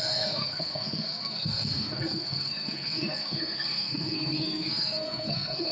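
Insects shrilling steadily in high, unbroken tones, over a faint, uneven low rumble of heavy machinery.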